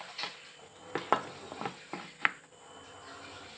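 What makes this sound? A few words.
handling taps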